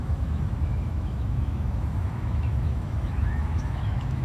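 Outdoor ambience: a steady low rumble of wind on the microphone, with a few faint, short bird chirps.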